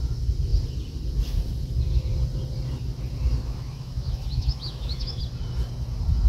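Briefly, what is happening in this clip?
Small birds chirping over a steady low rumble.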